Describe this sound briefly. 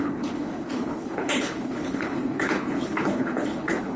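Metal forks clinking and scraping against plates in quick, irregular clicks as noodles are eaten fast.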